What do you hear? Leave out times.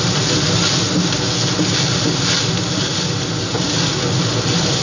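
Rice and beef sausage frying in a pan with a steady sizzle, stirred with a wooden spatula.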